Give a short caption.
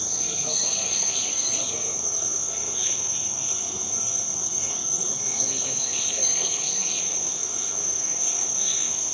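Insects trilling in a steady high chorus.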